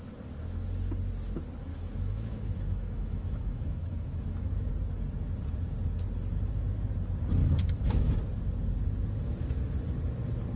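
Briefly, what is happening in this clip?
Car driving slowly along a street, heard from inside the cabin.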